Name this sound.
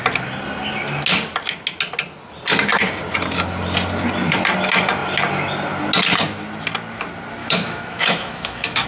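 drum brake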